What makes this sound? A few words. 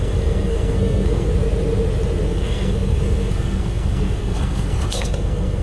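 car engine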